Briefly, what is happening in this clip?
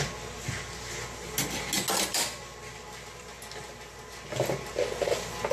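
Light clicks and quick taps of a plastic manual food chopper and a utensil as minced onion is scraped and knocked off the chopper's blades into a glass bowl: a couple of sharp knocks early.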